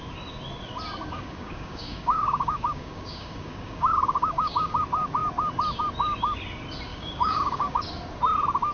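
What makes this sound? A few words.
dove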